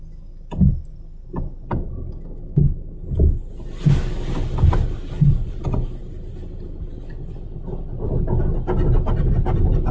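Futura Revolution automatic car wash, heard from inside the car: cloth wash material slaps and thuds against the body in scattered knocks, then a rushing hiss of spray and scrubbing on the glass builds steadily from about three seconds in.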